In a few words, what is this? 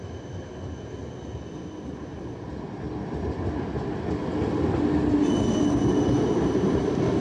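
tram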